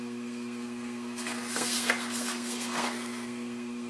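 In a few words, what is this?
paper pages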